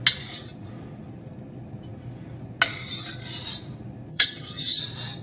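Metal wok spatula clinking against and scraping across a hand-hammered steel wok, three strokes, each starting with a sharp clink and trailing into a scrape, as oil is spread to coat the wok while it heats.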